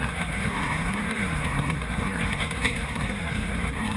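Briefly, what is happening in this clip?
Chenowth off-road race buggy's Nissan VQ35 3.5-litre V6 running hard at speed on a dirt track, heard on board as a steady, loud engine note mixed with dense rushing noise.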